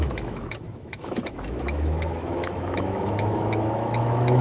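Car turn-signal indicator clicking about three times a second inside the cabin, over the low hum of the engine, which picks up in pitch and loudness near the end as the car accelerates.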